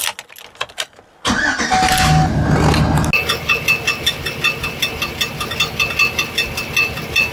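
Keys click into the ignition, then the 2009 GMC Sierra's 5.3-litre V8 cranks and starts about a second in. As it runs, a rapid, uneven metallic ticking, about four a second, rings from the bellhousing: the starter's loose pinion gear tinging against the flex plate.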